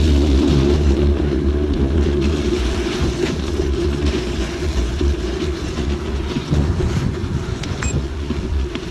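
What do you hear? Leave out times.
Wind on the microphone and tyre noise from a mountain bike riding along a snowy lane.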